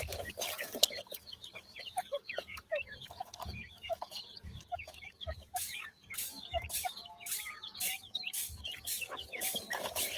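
Young francolins (teetar chicks) giving many short, high chirps and peeps while they peck and scratch in loose dry soil, with scattered sharp clicks and soft thumps from beaks and feet in the dirt.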